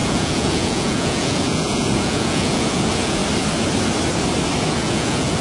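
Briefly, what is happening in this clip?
Waterfall's whitewater pouring down a steep rocky slope: a steady, very loud rush of falling water that does not let up.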